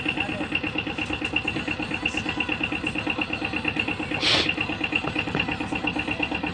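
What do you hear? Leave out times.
Small pickup truck's engine idling with a steady, rapid pulse.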